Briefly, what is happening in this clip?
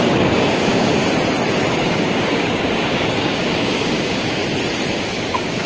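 Surf washing onto a pebble beach, a steady rushing noise.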